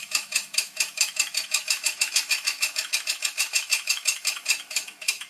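Homemade model steam engine built around a Mamod piston and flywheel, running on live steam: a rapid, steady chuff of exhaust beats, about eight a second.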